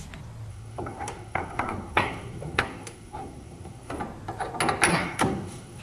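Steel side coupler of a Spartan locker being worked by hand into a Ford 8.8 differential carrier: irregular metal clinks and clunks as the part slides against the carrier and seats, loudest near the end.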